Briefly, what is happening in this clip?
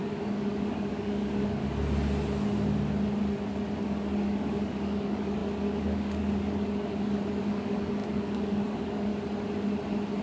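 Steady electrical hum with a higher buzz over a faint hiss.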